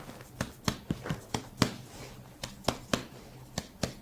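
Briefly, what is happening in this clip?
Chest percussion.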